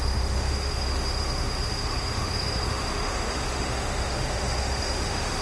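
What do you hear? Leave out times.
Small electric RC helicopter (WLtoys V913) running with its main rotor spinning.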